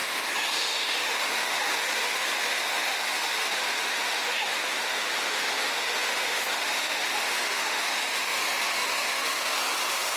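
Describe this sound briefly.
Steady rush of flowing water, as from a stream or weir.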